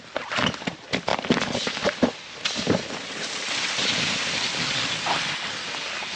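Layflat fire hose being charged with water: crackling and popping for about the first two and a half seconds, then a steady hiss.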